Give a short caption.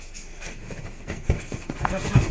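Cardboard bicycle frame box being pulled open by hand.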